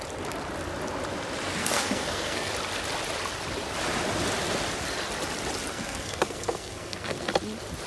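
Seawater washing against a harbour wall, a steady rushing wash, with a few light knocks near the end.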